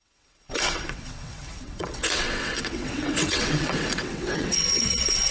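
A few sharp clicks, then about two-thirds of the way in a telephone bell starts ringing with steady high tones.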